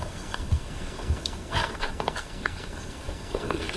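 Footsteps on dry leaf litter: irregular soft thumps about every half second, with short crackles and clicks of leaves and handling bumps.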